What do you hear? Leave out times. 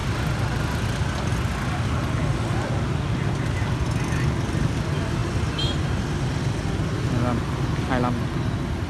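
Street traffic keeps up a steady low rumble of engines.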